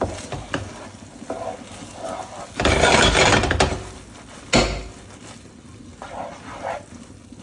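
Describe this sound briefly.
Wooden spoon stirring thick saffron risotto in a frying pan, scraping the pan bottom in short strokes with occasional clicks, while the nearly done rice sizzles lightly.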